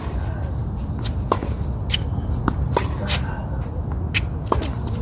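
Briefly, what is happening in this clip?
Tennis rally on a hard court.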